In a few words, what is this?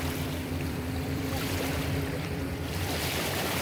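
lake waves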